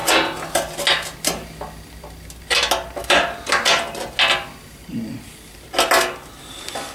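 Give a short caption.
Wrench and bolts clinking and clanking against the steel bracket and frame of a Kuhn mower as the bracket is bolted on, in many short metallic clicks.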